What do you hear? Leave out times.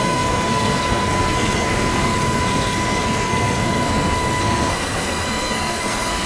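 Helicopter turbine engines and rotor running steadily: an even rush with a constant high whine.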